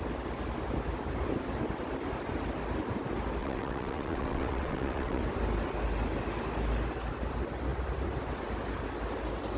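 Steady road traffic noise from cars, vans, a truck and minibuses passing on a city street, with wind buffeting the phone microphone as an uneven low rumble.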